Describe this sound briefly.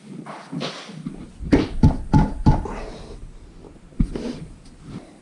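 Irregular knocks and clunks of the rear wheel and its hardware as the motorcycle wheel is lifted and worked into place.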